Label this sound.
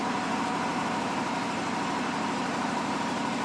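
hum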